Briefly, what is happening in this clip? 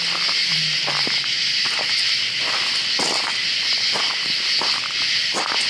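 A steady, high-pitched chorus of night insects.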